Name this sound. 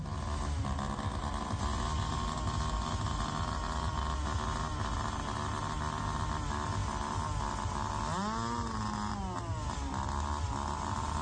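motorized bicycle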